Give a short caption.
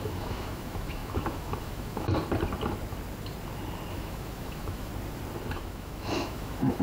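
Shotgun parts being wiped and handled at a workbench with a degreaser-soaked rag.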